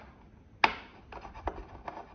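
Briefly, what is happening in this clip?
A small hand tool clicking and tapping against screws and metal parts inside an opened audio streamer's chassis.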